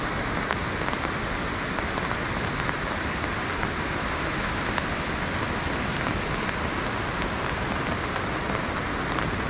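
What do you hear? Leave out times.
Steady rush of falling water in wet weather, rain and the many runoff waterfalls on the mountainsides, heard as an even hiss.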